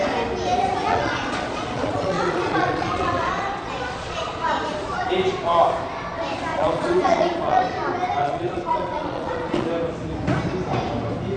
Soundscapes > Indoors
6 - Crianças conversando e brincando na escola - Kids talking and playing on school (brazilian portuguese)
Áudio gravado no Colégio Objetivo de Botafogo, na cidade do Rio de Janeiro (Rua Álvaro Ramos, n° 441) no dia 6 de outubro de 2022. Gravação originalmente feita para o documentário "Amaro: O Colégio da Memória", sobre o vizinho Colégio Santo Amaro, que fechou durante a pandemia. Crianças brincando e conversando, relativamente perto do microfone. Vozes de adultos (inspetores) aparecem ocasionalmente e há uma faxineira varrendo o chão. No final, falo que foi gravado no lugar onde as crianças estavam lanchando, onde havia poucas delas, a maioria já tinha subido para jogar futebol e brincar no parquinho. Foi utilizado o gravador Zoom H1N. // Audio recorded at the Objetivo School in the Botafogo neighborhood, in Rio de Janeiro, on the october 6th, 2022. Recording originally made for the brazilian documentary feature film "Amaro: The School in Our Memory", which tells the story of the Santo Amaro School, also located in Botafogo, but closed during the pandemic.
brasil, brasileiros, brazil, brazilians, broom, child, children, escola, infantil, kid, kids, kindergarten, patio, playground, playing, portugues, portuguese, school, shcool-yard, voices, vozerio, zoomh1n